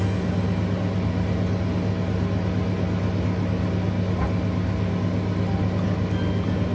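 Steady low hum over a pot of chicken soup boiling on the stove, with a single sharp clink just at the end as a ladle touches the pot.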